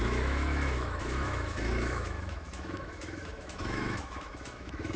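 Hero XPulse 200 4V motorcycle's single-cylinder engine revving hard. It cuts in suddenly, loudest in the first second, then rises and falls in surges.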